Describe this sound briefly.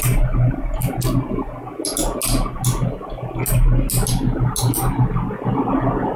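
Computer mouse clicking irregularly, often in quick pairs or clusters, over a low steady hum.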